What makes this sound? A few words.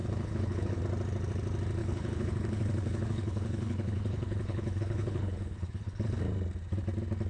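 motorcycle engine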